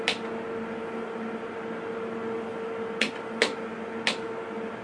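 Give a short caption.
Front-panel keys of an HP 8510B network analyzer display unit clicking as they are pressed, about ten clicks, mostly in quick pairs. Under them the running instrument gives a steady hum.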